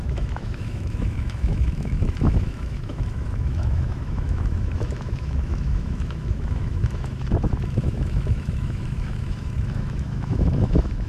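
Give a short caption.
Mountain bike riding over a rough trail: a continuous rush of tyre and wind noise on the microphone, with frequent knocks and rattles from the bike over bumps.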